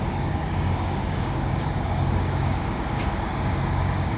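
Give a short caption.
Vintage buses' diesel engines running as a line of old buses moves along the street.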